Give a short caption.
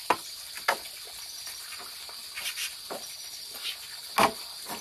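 Bamboo poles knocking and clacking as they are handled and set into a bamboo frame.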